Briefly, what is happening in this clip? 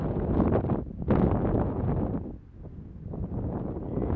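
Wind buffeting the action camera's microphone in uneven gusts.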